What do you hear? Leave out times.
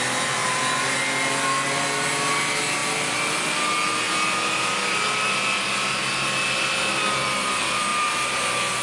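BMW 335i's N54 twin-turbo 3.0-litre inline-six running under load on a chassis dyno during a power run.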